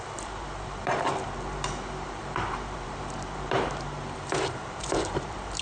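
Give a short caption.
Kitchen knife chopping boiled chicken breast while a fork holds the meat.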